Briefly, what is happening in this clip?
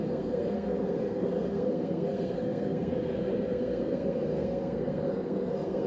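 Forge burner running steadily, an even, unbroken rushing noise heavy in the low middle range, as it heats knife blades for annealing.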